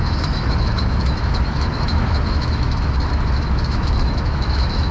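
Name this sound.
road traffic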